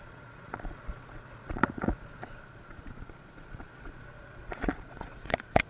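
Moped engine running steadily on the move, a constant hum with a thin whine above it. Several sharp knocks and rattles cut in at irregular moments, the loudest a little over four and a half and five and a half seconds in.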